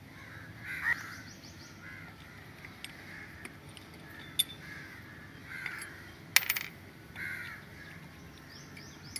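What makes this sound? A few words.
wrench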